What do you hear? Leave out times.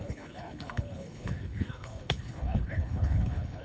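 Voices of volleyball players and onlookers talking and calling out, with a few sharp smacks of the ball being hit.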